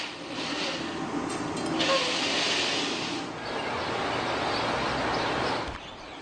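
Steady loud rushing noise of wind in the open air, dropping sharply quieter about five and a half seconds in.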